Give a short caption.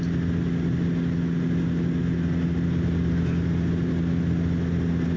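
Cabin drone of a DHC-8-Q400's Pratt & Whitney PW150A turboprops and propellers in the climb after takeoff: a steady, loud hum built of several low tones.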